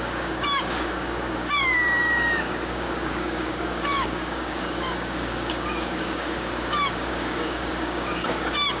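Gulls calling: about six short cries that drop in pitch, the loudest and longest about one and a half seconds in, drawn out for nearly a second. Under them runs a steady low machinery hum, and a single sharp click comes near the end.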